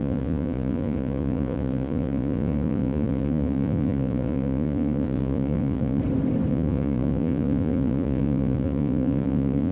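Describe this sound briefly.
Car cruising at a steady speed along a highway: an even, unbroken drone of engine and tyre noise.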